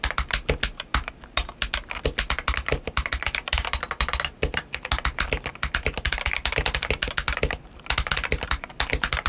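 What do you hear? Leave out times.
Continuous typing on a modded LK67 mechanical keyboard with a steel plate, Akko CS White switches and SA-profile PBT keycaps: rapid key presses with a few brief pauses.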